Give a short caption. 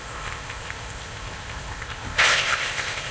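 Coated chicken wings deep-frying in a wide wok of hot oil, a steady sizzle and crackle.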